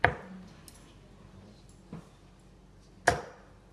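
Three steel-tip darts thudding into a bristle dartboard one after another, the first and last strikes loud and sharp and the middle one fainter.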